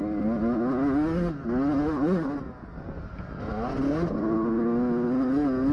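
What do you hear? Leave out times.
2001 Honda CR125 single-cylinder two-stroke engine run hard in repeated bursts, its pitch climbing and dropping as the gears change.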